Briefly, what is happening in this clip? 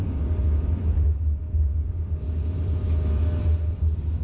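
Komatsu PC200 excavator's diesel engine running steadily with a heavy low rumble, heard from inside the cab, while the hydraulics swing and move the bucket; a faint whine comes and goes.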